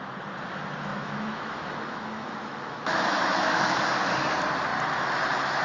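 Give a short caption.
Outdoor road noise on a snowy night.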